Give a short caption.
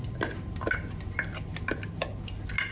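A spoon scraping and knocking against a glass bowl as a thick blended tomato, onion and garlic purée is scraped out into a pan.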